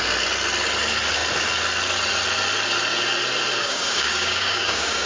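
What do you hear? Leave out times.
Several school bus engines running and revving, their pitch rising and falling, as the buses drive in a demolition derby.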